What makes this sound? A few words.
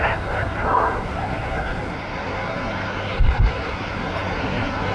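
birds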